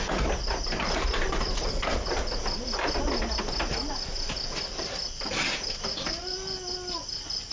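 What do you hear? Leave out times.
Crickets chirping in a steady pulsing trill.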